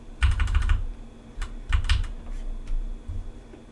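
Computer keyboard keys being pressed: a quick run of clicks about half a second in, then scattered single strokes and a pair of clicks around two seconds.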